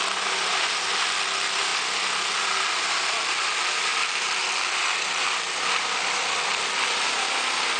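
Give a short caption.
Tractor engine running under load driving a Tortella TP13 PTO shredder that chops palm fronds and branches: a steady engine hum under a loud, even rush of shredding noise, with a few brief sharp knocks as pieces are struck.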